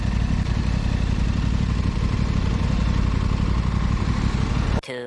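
Motorcycle engine running steadily while riding, under a constant rush of noise; the sound cuts off abruptly near the end.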